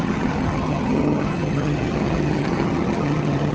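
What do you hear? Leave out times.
Enduro dirt bike engine running under riding load, its pitch rising and falling as the throttle opens and closes.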